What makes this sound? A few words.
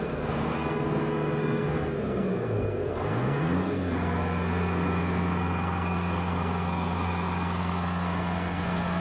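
diesel engine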